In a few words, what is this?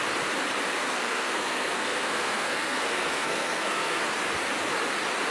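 waterfall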